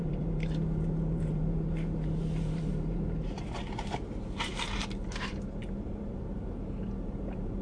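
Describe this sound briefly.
Paper fry carton rustling and crinkling in the hands, with chewing, over a steady low hum inside a car.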